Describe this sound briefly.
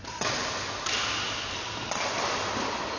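Badminton rackets striking a shuttlecock.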